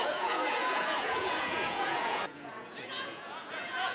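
Overlapping chatter of several voices, no single clear speaker, from the spectators and players around the pitch. It cuts off sharply about two and a half seconds in, leaving quieter talk.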